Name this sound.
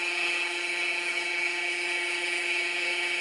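air compressor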